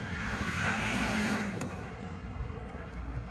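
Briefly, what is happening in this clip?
Outdoor road traffic rumble.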